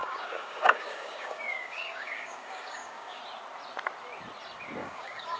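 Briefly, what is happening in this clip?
Birds chirping and calling outdoors, many short repeated chirps over a low background hum of outdoor noise.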